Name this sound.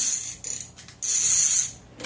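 fishing reel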